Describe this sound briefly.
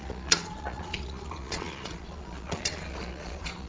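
Hands mixing rice and curry on stainless steel plates: fingers scraping against the metal, with irregular sharp clicks and taps over a steady low hum.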